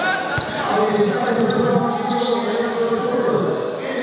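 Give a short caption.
Basketball game in a crowded gym: many voices shouting and talking, echoing in the hall, with the ball bouncing on the court.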